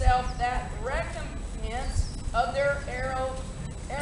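Raised, high-pitched voices shouting, not made out as words, with a low rumble underneath.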